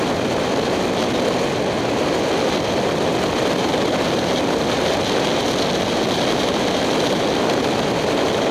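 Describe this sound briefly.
Steady wind rush over a helmet-mounted camera at road speed, with the engine of a 2007 Kawasaki Ninja 250 running underneath.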